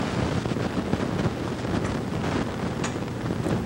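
Low, steady room noise with faint rustling and a few light ticks from hands crumbling packed brown sugar over a metal baking pan.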